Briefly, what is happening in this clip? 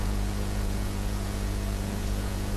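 Steady low electrical hum with an even hiss underneath: background noise of the recording setup, with no other sound standing out.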